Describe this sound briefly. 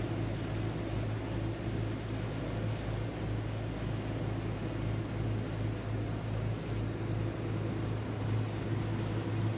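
Steady low drone of a 1999 Carver 504 motor yacht's engines running under way, with water rushing past the hull.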